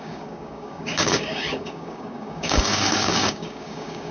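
MIG welder arc crackling in short tack-welding bursts: a brief burst about a second in, then a longer one of nearly a second around three seconds in.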